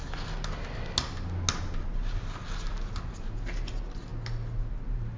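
Kraft-paper pattern piece being handled and pressed flat on a metal worktable: soft paper rustling with a few sharp taps, over a low steady hum.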